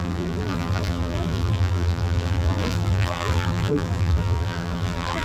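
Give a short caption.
Hands groping through thick mud and shallow water, giving scattered wet squelches and splashes.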